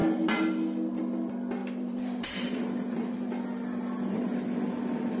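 A gas ring burner being lit: two sharp clicks at the start, a short rush of hiss about two seconds in as the gas catches, then a steady hiss from the burner. Under it all runs a constant low hum.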